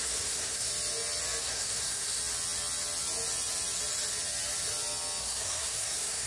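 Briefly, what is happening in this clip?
Cordless electric dog clipper running steadily, a constant hum as it trims the hair on a Schnauzer's hind foot.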